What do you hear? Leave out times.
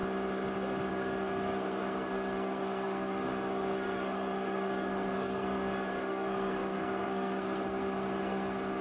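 Mercury outboard motor on a ski boat running steadily at towing speed, with water and wind noise.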